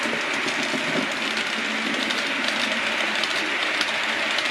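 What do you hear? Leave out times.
A 4mm-scale (OO gauge) model train running past on the layout: a steady whir of its wheels and motor on the rails, with many small clicks as the wheels cross the rail joints.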